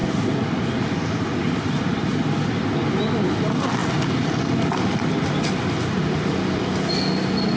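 Outdoor background noise with faint, indistinct voices, a couple of sharp clicks about four and a half seconds in, and a short high whistle-like tone near the end.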